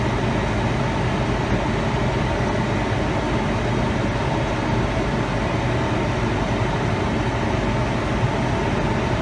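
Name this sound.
boiling water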